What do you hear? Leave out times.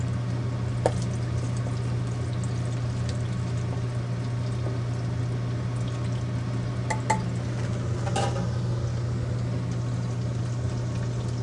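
Jerusalem artichoke pieces deep-frying in a pot of hot oil: a steady bubbling sizzle over a steady low hum. A few light clicks of a metal utensil against the pot come through.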